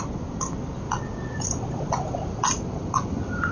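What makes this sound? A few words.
footsteps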